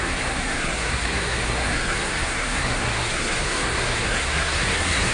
Taipei, Taiwan - Before the coming storm
Before the coming storm, Sony PCM D50 + Soundman OKM II